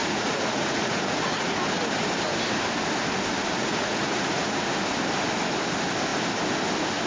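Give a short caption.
Pisew Falls, a broad waterfall on the Grass River in heavy flow: a steady, unbroken rush of falling and churning white water.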